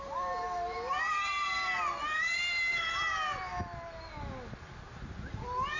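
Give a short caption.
Cats caterwauling at each other in a face-off: long, drawn-out yowls that waver up and down in pitch, in about six bouts with short pauses between them. It is the threatening yowl of two cats squaring up to fight.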